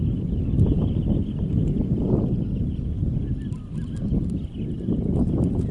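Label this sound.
wind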